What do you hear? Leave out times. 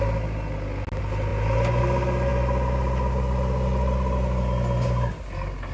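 JCB 3DX backhoe loader's four-cylinder diesel engine working under load, its revs rising and falling several times as the front loader bucket scrapes and pushes soil and lifts.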